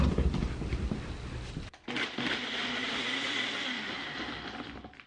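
Handling knocks as the blade lid is twisted onto a Ninja personal blender cup and fitted to the base. About two seconds in, the blender motor runs steadily, crushing ice and frozen banana, and trails off near the end.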